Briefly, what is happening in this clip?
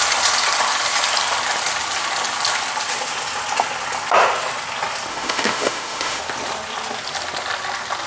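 Sausages sizzling in hot oil in a frying pan.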